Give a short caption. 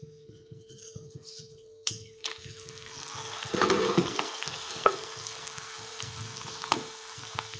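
Dried chips frying in hot oil in a steel kadhai. A few sharp clicks of a slotted spoon against the pan come first.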